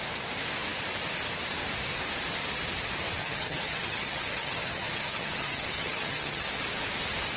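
Muddy flash-flood runoff pouring down a rocky cliff as a waterfall and rushing across a flooded road: a steady, unbroken rush of water.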